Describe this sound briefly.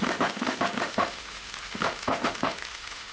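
Yakisoba noodles, cabbage and pork sizzling in a hot frying pan and stirred with chopsticks.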